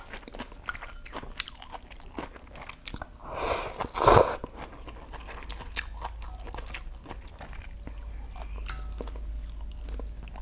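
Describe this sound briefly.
Close-up mouth sounds of a person eating instant noodles in broth.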